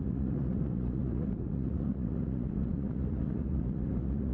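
Airbus A320 heard from inside the cabin on its takeoff run: a steady, loud, low rumble of the jet engines and the wheels rolling on the runway.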